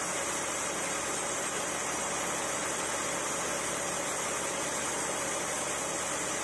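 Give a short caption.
Band-saw mill running steadily, its engine driving the blade as it cuts lengthwise through a large merbau log.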